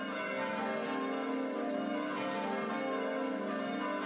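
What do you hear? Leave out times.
Church tower bells rung in changes, a continuous run of overlapping bell strokes in shifting order.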